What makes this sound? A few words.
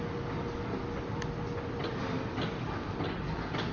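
machinery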